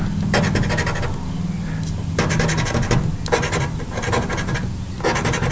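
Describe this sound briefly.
Coin scraping the scratch-off coating off a paper lottery ticket in a string of quiet, short, irregular strokes.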